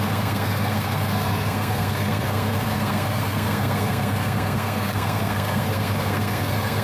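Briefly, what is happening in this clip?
Meat-stuffed bitter gourd slices frying in a pan: a steady sizzling hiss over a low hum.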